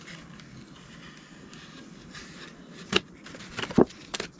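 Masking tape being peeled off a balsa fuselage with light crackling, then several sharp clicks and taps over the last two seconds as the tape and balsa parts are handled.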